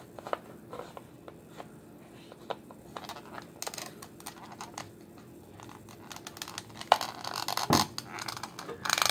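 Hard plastic toy figure being handled and fitted to its plastic base: scattered light clicks and scrapes of plastic on plastic, with a few short rustles and a sharper click about seven seconds in.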